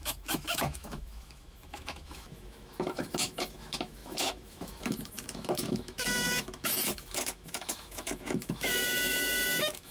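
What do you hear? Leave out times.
Cordless impact driver driving screws into a hardwood frame.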